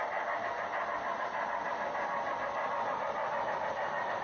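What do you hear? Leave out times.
HO scale model trains running on the track.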